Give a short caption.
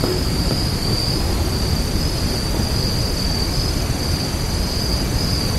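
An insect chorus of crickets trilling without a break in one high band.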